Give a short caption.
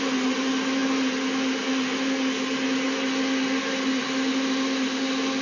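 Countertop blender running steadily at high speed, puréeing a thick load of bananas, raw peanuts, cilantro and orange-lemon juice into a smoothie. It makes a loud, even motor hum with a whine that holds one pitch throughout.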